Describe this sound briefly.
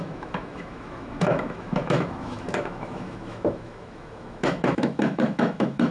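Hammer knocking on a small wooden cherry barrel as its hoops are driven down and the head is fitted.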